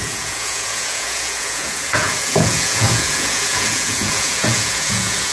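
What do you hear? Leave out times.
Chopped tomatoes and onions sizzling as they fry in oil in a non-stick pot, with a spatula knocking against the pot.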